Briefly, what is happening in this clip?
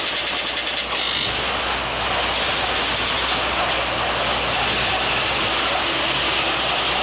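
Electromechanical telephone-exchange switching equipment working: rotary selector switches and relays clattering and ratcheting in rapid runs of even clicks, over a steady low hum.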